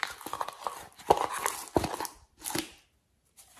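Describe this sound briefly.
Hands working slime-making materials.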